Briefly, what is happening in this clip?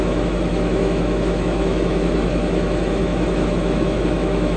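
Steady machine hum with an even hiss, a constant motor or pump running without change.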